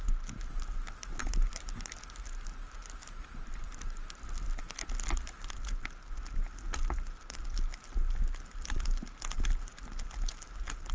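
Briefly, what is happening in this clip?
Handling noise on a body-worn action camera as the rider slows to a crawl on snow. It is a low rumble with many scattered sharp ticks and knocks and a faint steady high hum.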